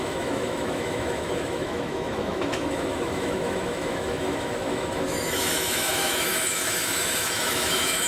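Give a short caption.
Woodworking band saw running, its blade cutting through a wooden board. A high hissing cutting noise comes and goes.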